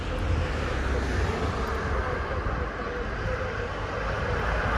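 A car driving up the street, engine and tyres on tarmac, over a steady low rumble of outdoor street noise, growing a little louder toward the end.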